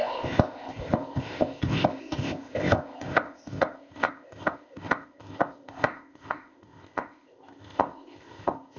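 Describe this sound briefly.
Chef's knife slicing a red onion on a bamboo cutting board.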